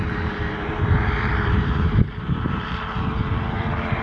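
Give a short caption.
Gyrocopter's propeller engine running steadily in flight, with wind buffeting the microphone.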